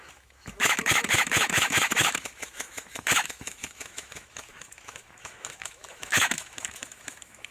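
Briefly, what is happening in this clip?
Airsoft rifles firing full-auto in rapid bursts of sharp clicks.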